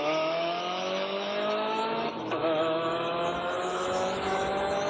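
Car engine accelerating hard through the gears, its pitch climbing steadily, with two quick upshifts: one right at the start and one about two and a half seconds in.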